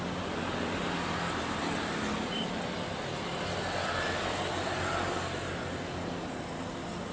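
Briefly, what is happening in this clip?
Boeing 737-800's CFM56-7B jet engines at taxi power: a steady rush of engine noise with a few brief high whines.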